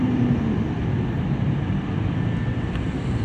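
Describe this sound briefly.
Dense road traffic: the steady rumble and hum of many stopped and crawling cars, vans and lorries.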